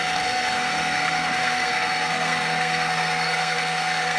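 Mini-mill running steadily, its spinning shell mill taking a cut across a Delrin block: an even machine sound with a few steady tones that do not change.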